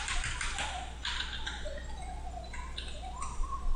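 Computer keyboard keystrokes while editing code: a quick run of faint clicks in the first second, then a few scattered quieter taps.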